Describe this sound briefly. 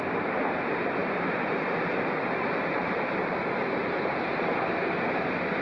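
InterCity passenger coaches rolling past on the rails: a steady rushing rumble that does not rise or fall.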